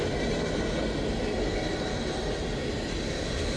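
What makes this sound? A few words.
freight train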